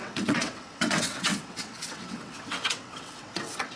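Scattered, irregular clicks and knocks from a framed solar panel being handled on a ladder and lifted onto a shed roof.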